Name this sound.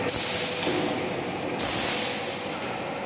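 roll forming machine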